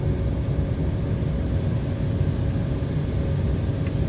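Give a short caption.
Steady cabin rumble of an Embraer 190 climbing after takeoff, its CF34 turbofans running, with a faint steady hum over the low roar.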